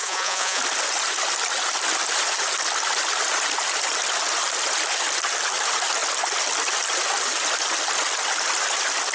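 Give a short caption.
Creek water running steadily through a gold sluice box: an even rush with many small splashes throughout.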